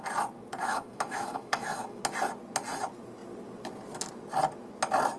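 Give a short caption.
A small flat file rasps in quick, light strokes along the edge of a die-cast metal locomotive frame, taking off casting flash.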